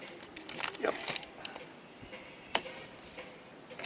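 Baseball trading cards being handled on a table: slid, flipped and dropped onto piles. There is a quick run of light flicks and slaps about a second in, and a single sharp snap of a card near three seconds.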